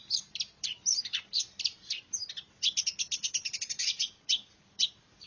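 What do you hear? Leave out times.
Long-tailed shrike (cendet) singing: a fast, continuous run of short, sharp high chirps, broken a few times by brief rapid trills.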